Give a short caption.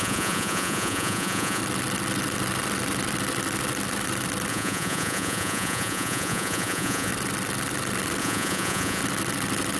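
Two OS Max FS40 Surpass four-stroke glow engines on a twin-engine RC model plane, throttled back from high revs.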